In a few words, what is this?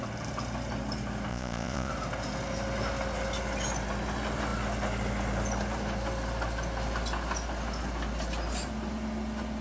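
construction machinery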